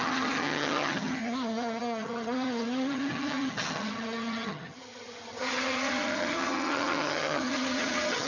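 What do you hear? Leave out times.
Rally cars' engines revving hard through corners, the pitch rising and falling again and again with gear changes and lifts of the throttle, in several separate passes cut together.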